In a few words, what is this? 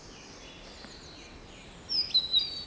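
bird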